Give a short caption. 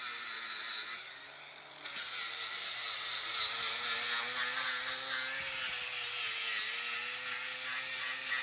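Cordless angle grinder with an abrasive disc grinding down a weld bead on square steel tubing.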